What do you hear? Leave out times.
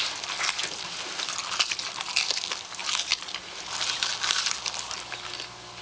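Popcorn being chewed close up.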